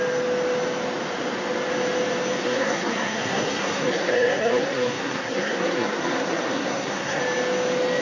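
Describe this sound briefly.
Hoover PowerScrub XL FH68050 carpet cleaner running steadily: a rush of suction over a steady motor hum, with a fainter higher whine that wavers slightly.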